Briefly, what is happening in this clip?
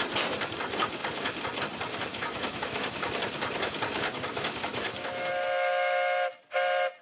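1920 Advance Rumely single-cylinder steam traction engine running, with even exhaust chuffs over a steady hiss of steam.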